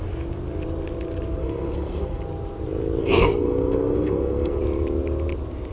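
Spinning reel being cranked, its gears giving a whirring hum that drifts a little in pitch with the cranking speed and stops and starts again near the end. A single sharp click about halfway through.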